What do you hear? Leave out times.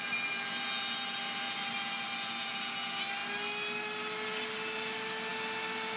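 A CNC router's spindle router running as its bit cuts slots in a hardwood board.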